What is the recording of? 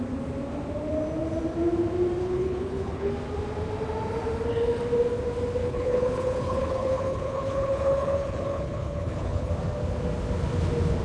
Medellin Metro Walla Calm AmbiX
Walla from a Medellin's metro station in a calm day AmbiX. Recorded with Zoom H3-VR.